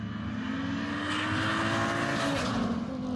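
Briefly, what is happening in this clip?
A car engine racing hard at full throttle.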